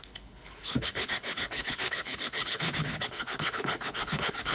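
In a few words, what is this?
colored pencil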